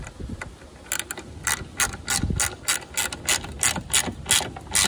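Ratchet wrench clicking as it tightens a nut, a quick even run of clicks, about three a second, starting about a second in. The nut holds the LED lights' ground wire terminal to the car body.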